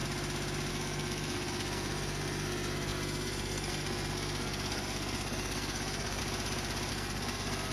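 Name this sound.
washing machine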